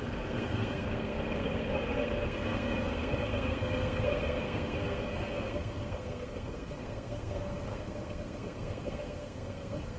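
BMW F650GS Dakar's single-cylinder engine running steadily at low road speed, then easing off and getting quieter from about six seconds in as the bike slows.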